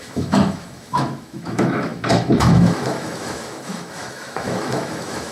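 An interior door being handled and shut: a quick run of knocks and clicks over the first three seconds, the loudest about two and a half seconds in, followed by quieter rustling.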